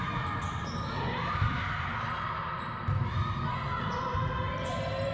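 Indoor volleyball game in a gym: several voices calling over thuds of the ball and footfalls on the court, with a few sharp impacts.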